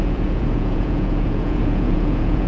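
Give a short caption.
Steady road noise inside a moving vehicle's cab on a wet highway: tyre hiss and a low engine and road rumble with a faint steady hum, while overtaking a semi-trailer truck.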